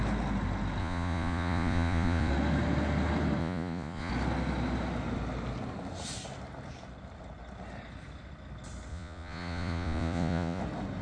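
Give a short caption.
Volvo FM400 truck's six-cylinder diesel engine running at idle, its drone growing louder and softer several times, with a few short hisses of air.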